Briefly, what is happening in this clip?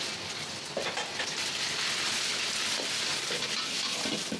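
Food sizzling hard in a hot wok.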